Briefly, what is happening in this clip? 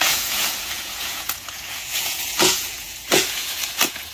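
Machete chopping into the base of a bamboo culm, a series of sharp blows.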